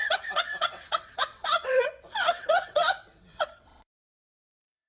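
A person laughing in quick, short giggles that cut off suddenly about four seconds in.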